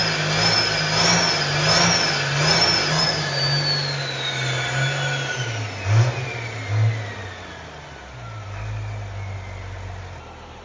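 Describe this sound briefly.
A rat-rod truck's engine held at high revs during a burnout.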